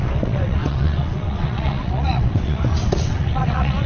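A few sharp thuds of a football being kicked, the loudest about two seconds in, over a low steady rumble and players' distant shouts.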